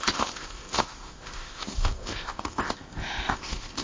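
Scattered scuffs and scrapes of shoes and hands on rough granite during scrambling, with one sharper tap about a second in.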